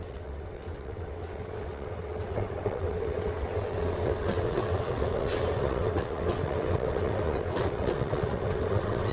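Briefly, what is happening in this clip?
Diesel railcars running through a station.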